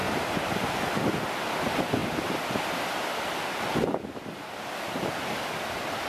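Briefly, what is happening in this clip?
Ocean surf breaking and washing in foam over shoreline rocks, a steady rushing noise, with wind buffeting the microphone.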